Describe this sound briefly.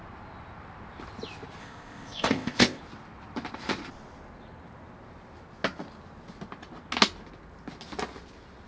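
Camping gear being unpacked and set out by hand: scattered sharp knocks and clunks as gas canisters, a case and a portable butane stove are handled and put down.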